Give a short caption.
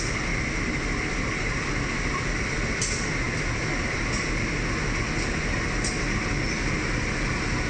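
Diesel locomotive at a passenger train's head, its engine running steadily with a continuous rumble.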